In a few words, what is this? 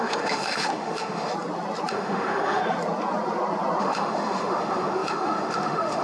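ambient noise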